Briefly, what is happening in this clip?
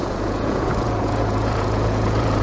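Land Rover Defender 110's 300Tdi four-cylinder turbodiesel heard from inside the cab, running at a steady drone that strengthens and eases a few times as the truck creeps through deep snow. A few short knocks and clunks are heard over it.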